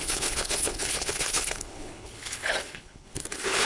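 Plastic-wrapped diamond painting canvas crinkling and rustling as it is rolled against its curl to flatten its folds, then unrolled. The rustling is dense for about the first two seconds, then quieter, with another brief rustle near the end.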